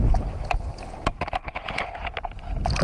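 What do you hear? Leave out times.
Small bass released into shallow pond water.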